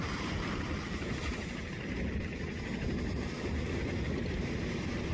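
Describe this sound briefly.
Steady rushing noise of wind on the microphone and surf washing onto a sandy beach, with a flickering low rumble and no distinct engine tone.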